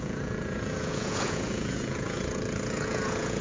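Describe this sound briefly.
Low steady drone of boat engines.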